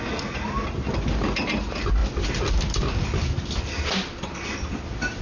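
Hamster gnawing and clambering on the metal wire bars of its cage: irregular metallic clicks and rattles, with one louder clack about four seconds in.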